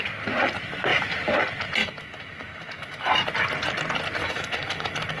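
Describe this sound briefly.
Slotted steel spatula scraping and knocking against a metal kadai as thick rajma masala gravy is stirred.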